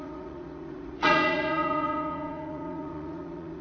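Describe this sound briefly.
Church bells tolling.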